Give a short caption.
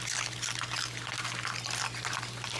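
Raccoons crunching and chewing Froot Loops: a dense, irregular run of crisp crunches and clicks, over a steady low hum.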